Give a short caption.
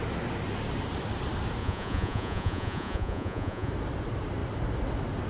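Mountain stream rushing and cascading over rocks as a steady, loud wash of water.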